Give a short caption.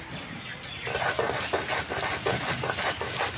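Red onions being sliced by hand against a boti, a curved upright cutting blade: runs of quick, crisp cutting clicks with pauses between them.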